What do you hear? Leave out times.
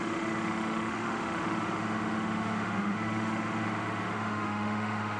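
Diesel engine of a large International Harvester tractor running steadily under load while pulling a multi-bottom moldboard plow through the soil.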